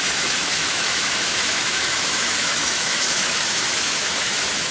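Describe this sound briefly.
Small waterfall trickling and splashing down a rock face into a rocky streambed: a steady rush of water.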